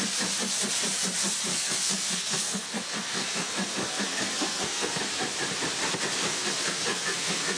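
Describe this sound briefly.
Midland 4F 0-6-0 steam locomotive working hard with a train, its chimney exhaust beating in a rapid, even rhythm over a hiss of steam as it approaches and passes close by; the beats carry on as its coaches roll past.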